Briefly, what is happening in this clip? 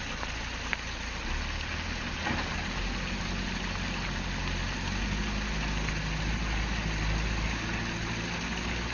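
Steady hiss of heavy rain, with a vehicle engine idling low underneath.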